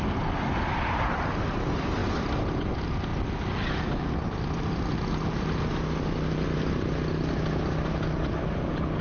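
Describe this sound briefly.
Steady engine and road noise of a vehicle driving along an open road, heard from on board with wind noise over the microphone. A faint steady tone sits over the rumble, and several brief louder whooshes swell and fade along the way.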